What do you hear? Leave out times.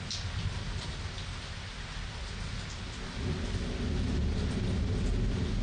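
Summer thunderstorm: steady heavy rain hissing.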